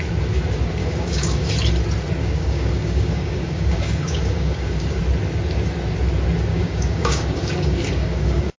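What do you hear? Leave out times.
Pot of water heating on a stove: a steady low noise with a few small ticks and pops as bubbles begin to form on the bottom.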